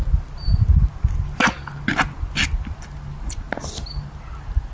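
A tennis ball knocking sharply, once loudly and then a few weaker times, with wind rumbling on the microphone in the first second.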